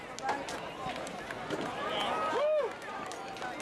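Chatter of several voices mixed together, with one louder drawn-out call near the middle that rises and falls in pitch.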